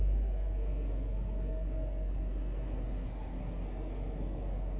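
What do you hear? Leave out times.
Biogas Scania P280 truck driving at speed, heard from inside the cab: a steady engine drone over a heavy low rumble of road and tyre noise.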